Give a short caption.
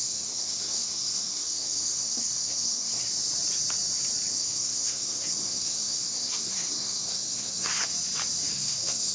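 Steady high-pitched buzz of an insect chorus, with a few faint ticks and taps.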